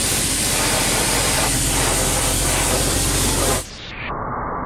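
Abrasive media-blasting nozzle spraying grit with compressed air against the sheet-metal inside of a car door: a loud, steady hiss. About four seconds in it turns quieter and muffled.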